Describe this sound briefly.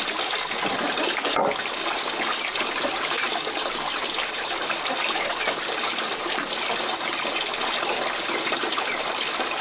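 Steady rush of running water.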